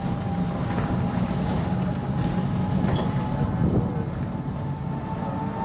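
Motorcycle engine running at a steady low speed, with a rushing road and wind noise.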